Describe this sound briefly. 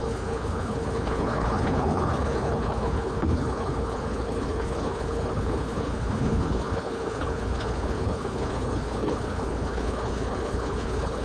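Steady car engine and road hum.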